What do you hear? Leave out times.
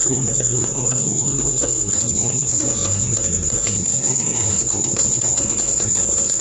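Hand stirring with a metal utensil in a glass bowl of thick egg and dry-milk batter: many light clicks and scrapes against the glass. A steady high-pitched cricket trill runs under it and is the loudest sound.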